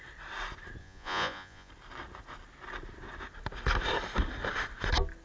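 Donkeys sniffing and blowing close to the microphone, a few soft breathy puffs, then three loud, sudden bumps or scrapes against the microphone from about three and a half seconds in.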